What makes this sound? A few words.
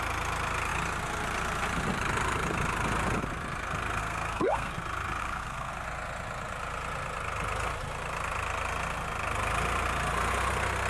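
tractor engine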